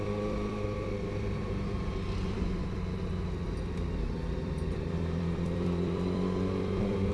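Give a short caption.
Honda CBR400RR's inline-four engine heard from the rider's helmet while riding.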